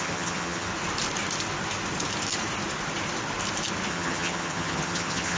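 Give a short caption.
Leafy greens being sliced by hand against a curved sickle blade: irregular crisp snips.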